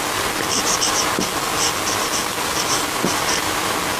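Marker pen writing on a whiteboard: short, high squeaking strokes as letters are formed, with two light taps of the tip on the board.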